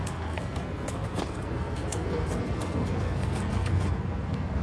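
Outdoor street ambience: a steady low traffic rumble with many scattered sharp clicks and ticks.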